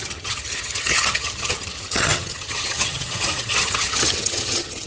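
Packaging crinkling and rustling as a sealed pack of lab coats is opened by hand, with one sharper crackle about two seconds in.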